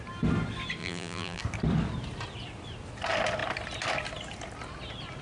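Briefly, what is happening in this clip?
Field snails being lifted out of a metal basin of water and set down on a steel tray: a few knocks and sharp clicks of shell on metal.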